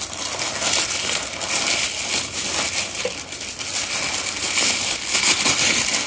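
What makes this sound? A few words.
plastic wrap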